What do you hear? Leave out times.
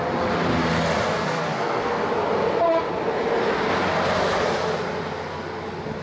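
A truck passing on the road.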